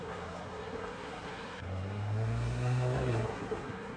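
Street traffic noise with a car engine accelerating past. Its low tone starts about two seconds in, rises a little in pitch and fades out about a second and a half later.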